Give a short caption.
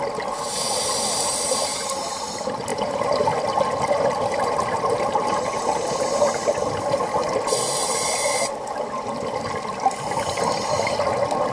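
Underwater, a scuba diver breathing through a regulator.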